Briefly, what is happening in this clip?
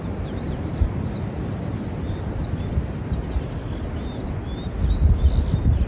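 Small birds twittering in quick high chirps and trills.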